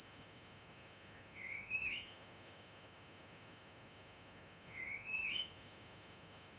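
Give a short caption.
Steady high-pitched insect drone.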